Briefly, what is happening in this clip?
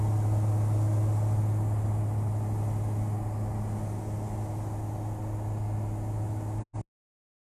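Maule light aircraft's piston engine and propeller heard from inside the cabin, a steady low drone.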